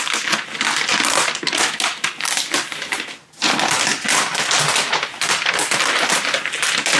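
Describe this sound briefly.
Translucent paper packaging bag crinkling and rustling in the hands as it is opened and a knit sweater is pulled out.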